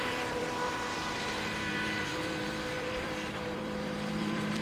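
Brushless electric motor of a radio-controlled Sea-Doo RXP model jet ski, running on a 4S LiPo, whining steadily under a hiss as the boat speeds across the water; the pitch dips slightly about a second in.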